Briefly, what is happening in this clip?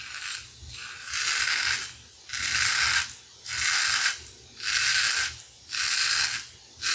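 Merkur 34C double-edge safety razor with a Voskhod blade scraping through two days' stubble under lather. Quick short strokes come first.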